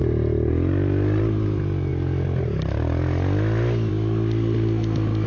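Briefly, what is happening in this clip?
Off-road motorcycle engine under hard riding.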